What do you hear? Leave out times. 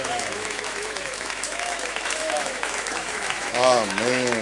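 Congregation clapping hands together, with several voices calling out over the applause.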